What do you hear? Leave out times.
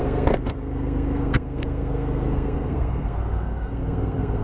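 Royal Enfield Interceptor parallel-twin engine, bored out to 865cc and running high-flow headers and mufflers, pulling away from a standstill.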